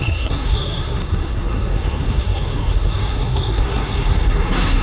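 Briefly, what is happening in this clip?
Low steady rumble of street traffic heard from inside a truck cab.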